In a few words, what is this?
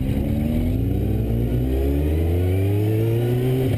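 motorcycle engine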